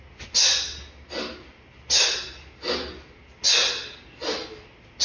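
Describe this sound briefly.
Sharp, forceful breaths in time with kettlebell swings.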